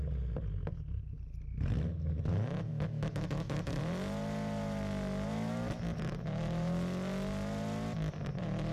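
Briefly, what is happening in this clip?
2007 Subaru WRX STI's turbocharged 2.5-litre flat-four, catless with a titanium catback exhaust, idling.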